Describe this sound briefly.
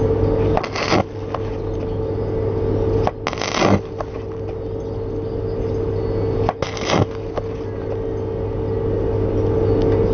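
Stick (arc) welding on a steel block.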